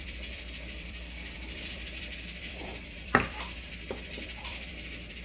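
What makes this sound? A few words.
kitchenware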